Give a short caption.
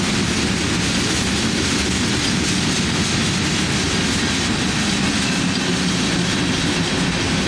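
Freight train cars rolling past: a steady low rumble of steel wheels on the rails.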